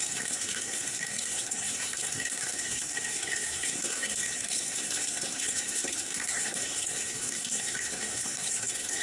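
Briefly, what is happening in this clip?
Steady trickling and splashing of water circulating in a home aquarium.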